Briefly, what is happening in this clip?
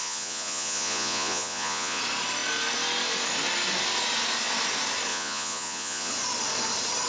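A power tool running continuously in a woodshop: a loud, unbroken rasping hiss with slow sweeping shifts in tone and no stroke-by-stroke rhythm.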